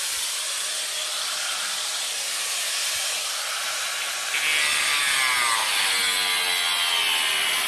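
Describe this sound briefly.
Corded angle grinder running and cutting into a wooden board.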